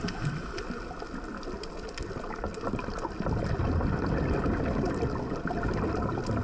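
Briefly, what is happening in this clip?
Underwater recording of a scuba diver's breathing.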